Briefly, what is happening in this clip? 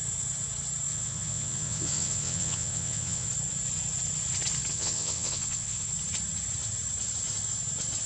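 Steady outdoor background noise: a low rumble under a thin, steady high whine.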